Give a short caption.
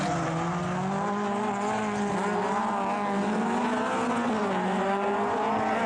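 Several rallycross cars racing through a curve, their engines revving up and down at once in overlapping pitches.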